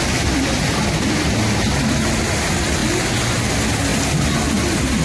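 Fountain water jets arcing through the air and splashing down, a steady rushing spatter of water, with faint crowd voices underneath.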